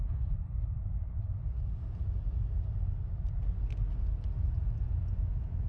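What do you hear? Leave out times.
Steady low rumble and hum of a slowly moving vehicle rolling over asphalt.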